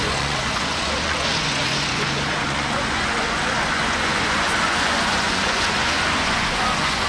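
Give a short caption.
Heavy trucks' engines running as they crawl in slow traffic, under a steady din of many voices shouting and calling at once.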